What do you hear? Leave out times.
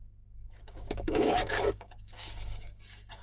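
Paper trimmer's cutting head slid along its rail, slicing through paper with a napkin layer glued on.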